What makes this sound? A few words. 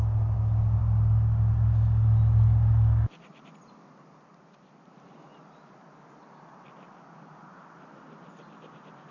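spray bottle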